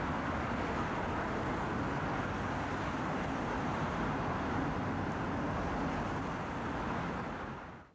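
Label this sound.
motorway traffic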